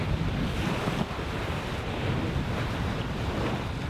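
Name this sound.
waves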